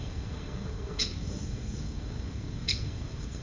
Saint-Martin-de-Nigelles, France - Grasshoppers
On a very hot summer day, grasshoppers singing in the tall grass burned by the sun.